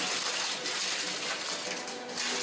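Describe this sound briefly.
Aluminium foil crinkling and rustling as it is folded and crimped by hand over fish on a metal baking sheet, a steady run of small crackles.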